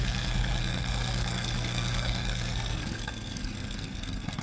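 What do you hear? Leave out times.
P-51D Mustang's Packard Merlin V-12 engine heard from the cockpit during the landing rollout.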